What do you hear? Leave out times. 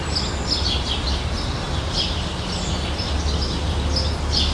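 Small birds chirping over and over in quick, short notes, over a steady low rumble.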